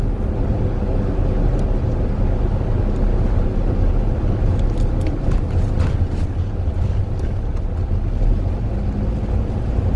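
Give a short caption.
Steady low engine and road rumble inside the cabin of a 2013 Daihatsu Move Custom RS, a kei car with a three-cylinder turbo engine.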